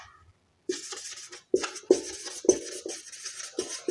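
Marker pen writing on a whiteboard: a run of short, faint strokes starting about a second in as words are written out.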